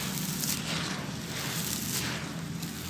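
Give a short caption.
Dry sand-and-cement mix being squeezed, crumbled and poured through bare hands. The grains crackle and hiss in repeated gritty rushes.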